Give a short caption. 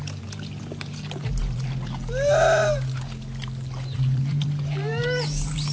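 Macaques calling.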